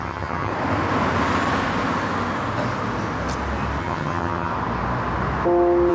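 Steady street traffic noise with vehicles passing. Near the end a loud, steady held note starts abruptly.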